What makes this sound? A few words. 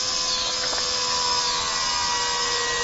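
RC airplane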